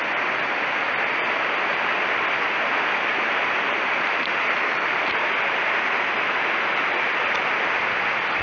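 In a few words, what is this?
waterfall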